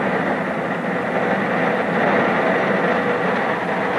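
Heavy rain pouring in a storm, a steady rushing hiss that swells slightly as the wind gusts.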